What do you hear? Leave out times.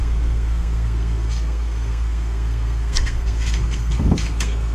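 A screwdriver and pick clicking and scraping against the steel gland of a mini-excavator's hydraulic ram as the old seals are picked out of it: scattered sharp metallic clicks over a steady low hum.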